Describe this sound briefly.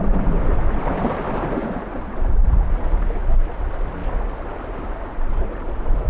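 Sea waves washing up a gravel beach and drawing back.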